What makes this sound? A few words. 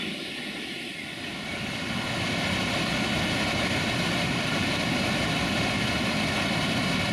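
train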